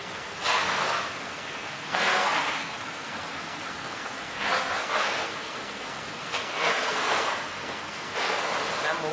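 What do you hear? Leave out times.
Water rushing and bubbling steadily in an aerated live-fish holding tank.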